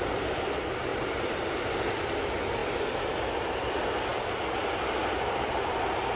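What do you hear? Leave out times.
Airbus A380's four Rolls-Royce Trent 900 jet engines running at taxi power: a steady, loud rush with a constant high whine and a low hum.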